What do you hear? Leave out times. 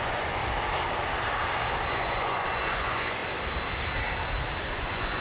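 Boeing 767-300 freighter's twin turbofan engines running as the jet slows and taxis after landing.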